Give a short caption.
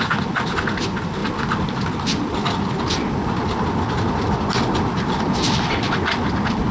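TWSBI Eco fountain pen with a 1.1 mm stub nib writing on journal paper: faint scratching of the nib with irregular small ticks as strokes start and lift.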